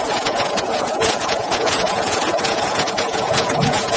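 Soundtrack of a dialogue-free short film played over a video call: a steady, dense, rapid crackling clatter with no speech.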